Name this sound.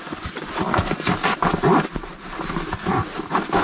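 rustling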